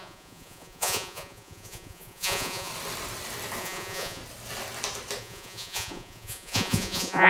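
Painter's tape being peeled off a painted canvas: a single tap just under a second in, then a faint, drawn-out rasp of the tape pulling away for about two seconds, followed by small handling sounds.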